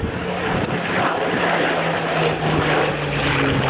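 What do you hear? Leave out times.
Hawker Hurricane fighter's Rolls-Royce Merlin V12 engine running during a low pass.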